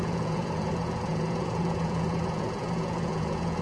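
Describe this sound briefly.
An engine idling steadily, a constant hum with an even pitch.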